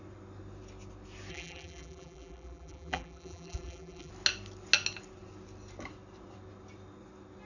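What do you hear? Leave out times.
Hands and a wooden rolling pin working paratha dough on a wooden board: soft rubbing and a light hiss of flour being sprinkled, broken by scattered light taps and knocks of wood on the board.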